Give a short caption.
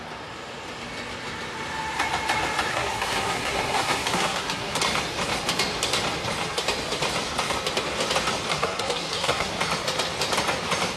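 JR Freight EF210 'Momotaro' electric locomotive passing with a long container freight train.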